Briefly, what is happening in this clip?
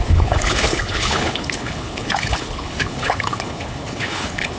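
Water sloshing and splashing in a water-filled bag as hands move about inside it, in irregular bursts, opening with a brief low rumble of handling.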